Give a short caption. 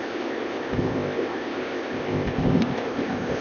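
Mountain bike rolling at speed on asphalt, giving a steady tyre hum.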